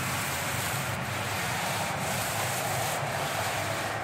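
Small 4.5-inch paint roller loaded with primer being worked back and forth over a steel truck fender: a steady rubbing swish with a short break about once a second.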